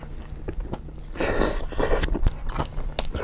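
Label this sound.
eating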